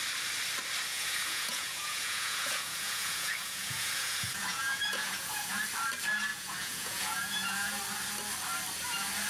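Chopped pork with lemongrass and chillies sizzling in a large metal wok while a metal spatula stirs and turns it, with scattered clicks and scrapes against the pan.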